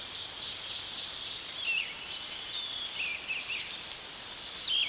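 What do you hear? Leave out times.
Steady high-pitched insect trill.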